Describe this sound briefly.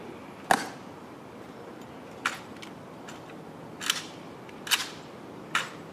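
Ceremonial rifle inspection of an M14 rifle: about seven sharp clicks and slaps of white-gloved hands and metal parts on the rifle, irregularly spaced and a few doubled.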